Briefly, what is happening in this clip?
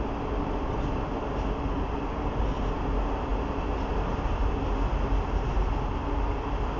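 Steady running rumble of a moving passenger train, wheels on rail, with a faint hum.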